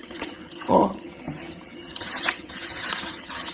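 Plastic bubble wrap crinkling and rustling as it is handled and unwrapped, growing louder and busier from about halfway through.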